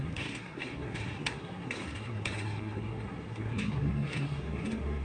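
Light clicks and taps from an angle grinder's armature and multimeter test leads being handled on a workbench, with a low hum that grows louder near the end.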